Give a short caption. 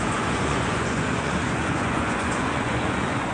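Street ambience: a steady wash of road traffic noise, with low rumble from passing vehicles.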